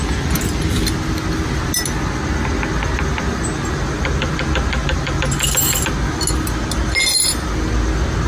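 Metal-on-metal work sounds: a sharp click, then a run of quick even ticks, then a loud ringing clink near the end, as hand tools work on metal engine parts.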